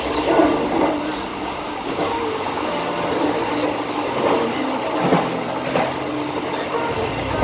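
KA Bengawan passenger train running along the track: a steady rumble of wheels and carriages on the rails, with short clatters now and then.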